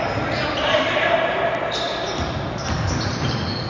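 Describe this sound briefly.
Basketball bouncing on a hardwood gym floor, mixed with players' shouts and spectator voices, echoing in a large gym.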